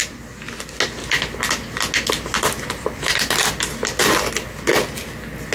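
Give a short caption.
Clear plastic resealable snack pouch crinkling as it is handled and opened, in clusters of short crackles with quieter gaps between.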